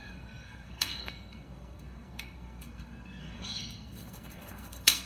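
Two sharp clicks from a white cockatoo's beak on the wire mesh of its aviary, about half a second in and near the end, the second the louder. Faint chirping in the background.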